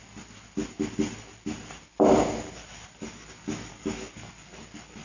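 Writing on a board: a series of faint, short strokes of a writing tool, with one louder stroke a little over one and a half seconds in.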